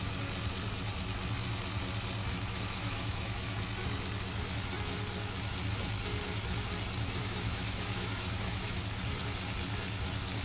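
Jackhammer running steadily without a pause: a dense, rapid mechanical hammering over a heavy low hum.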